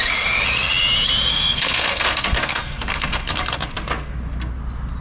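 Team Associated DR10M RC drag car launching at full throttle without the trans brake: the electric motor and drivetrain whine rises steadily in pitch for about two seconds as the car accelerates, then cuts off suddenly. A rapid run of clicks and rattles follows for about two more seconds.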